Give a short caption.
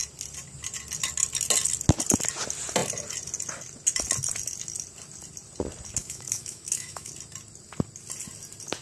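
A kitten playing on carpet: scattered scuffles, rustles and light clicks and clinks at irregular moments as it scampers and bats at things, over a steady high-pitched whine.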